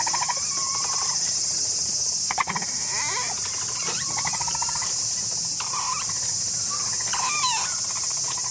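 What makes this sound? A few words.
capybara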